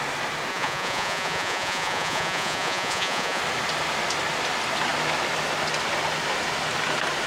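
Heavy rain pouring steadily onto trees and pavement, with close drops ticking sharply now and then, the loudest near the end.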